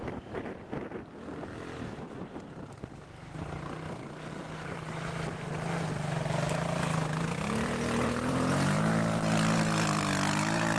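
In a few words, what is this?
quad engine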